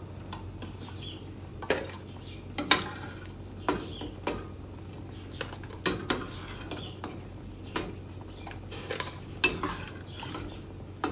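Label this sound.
spoon and pot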